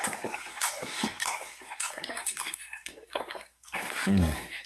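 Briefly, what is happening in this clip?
Close-miked chewing of a meatball in marinara sauce: wet mouth clicks and smacks.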